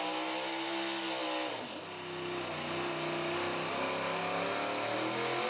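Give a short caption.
Gasoline engines of altered-stock 4x4 pulling pickups at full throttle under load. The first truck's engine holds high revs, climbing slowly.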